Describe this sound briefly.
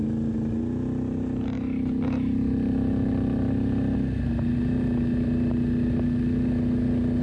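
ATV (quad) engine running steadily at riding speed.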